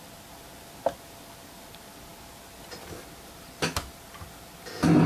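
Sparse faint computer mouse clicks, one about a second in and two close together near four seconds, then a short, louder burst of noise just before the end.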